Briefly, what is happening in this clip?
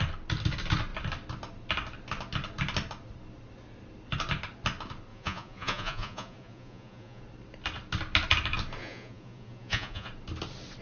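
Typing on a computer keyboard: several quick runs of keystrokes with short pauses between them.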